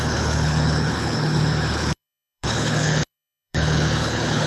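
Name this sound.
motor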